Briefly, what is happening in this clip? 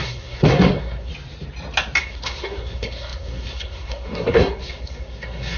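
Clinks and knocks of plates and utensils on a table as people eat, a few at a time.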